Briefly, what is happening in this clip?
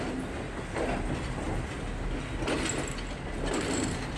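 Passenger coaches rolling slowly past, their steel wheels clacking over rail joints and points in irregular strings of clicks.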